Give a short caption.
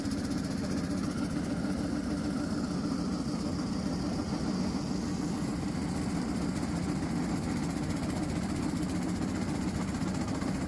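Small engine of a motorized railcart running steadily as the cart rolls along the rails, a constant low drone.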